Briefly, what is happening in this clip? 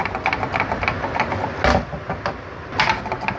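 Hopping wooden kangaroo toy walking down a sloped board, its pivoting wooden legs clacking on the board in runs of rapid clicks with short pauses between them. A few louder single knocks stand out among the clicks.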